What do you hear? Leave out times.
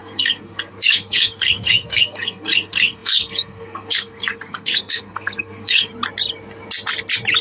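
Budgerigars chirping and chattering in many quick, short calls.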